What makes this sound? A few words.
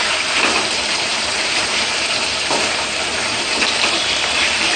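simmering curry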